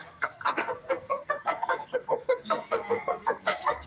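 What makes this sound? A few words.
chicken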